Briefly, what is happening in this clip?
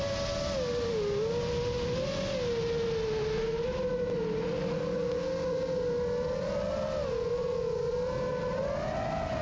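Electric motor and propeller of a radio-controlled model aircraft, a steady whine near one pitch that keeps rising and falling a little with the throttle. Wind on the airborne microphone adds a rough low rumble.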